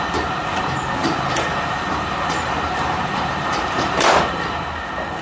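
Axe-sharpening grindstone machine running with a steady hum and a few steady tones, slowly getting quieter. A brief loud burst of noise about four seconds in.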